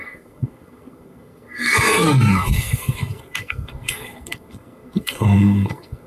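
A man's big yawn, breathy and voiced, falling in pitch as it lets go, followed by a few small clicks and a short low hum.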